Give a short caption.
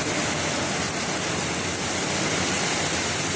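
Heavy tropical downpour: a steady, dense hiss of rain pouring onto roofs and pavement.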